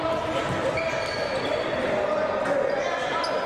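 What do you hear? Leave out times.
Basketball game sounds in a large gym: ball bounces, short knocks and players' and spectators' voices throughout.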